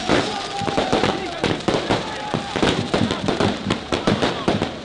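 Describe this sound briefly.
Firecrackers and aerial fireworks going off.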